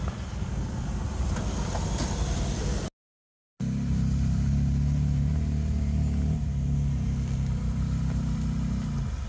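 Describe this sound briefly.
Jeep engine running steadily at low speed on a rocky off-road trail.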